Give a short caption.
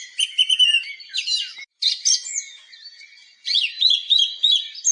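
Songbirds singing: a dense run of quick chirps, whistles and trills, with short pauses now and then.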